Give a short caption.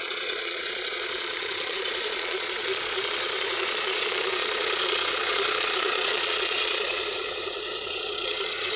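A tractor working a flooded paddy field: the engine runs steadily under a dense mechanical clatter from the tillage gear churning the wet soil.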